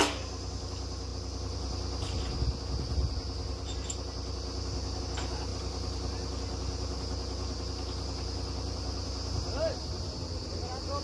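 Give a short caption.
Truck-mounted borewell drilling rig running steadily.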